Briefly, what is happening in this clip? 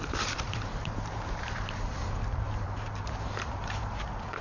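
Gloved hands digging through and breaking apart a block of potting soil on a plastic tarp: soil crumbling and rustling, with scattered sharp knocks as red potatoes are picked out and dropped into a plastic saucer. A steady low hum runs underneath.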